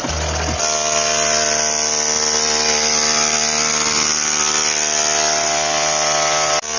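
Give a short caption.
Small engine of a homemade mini tractor running steadily at an even speed.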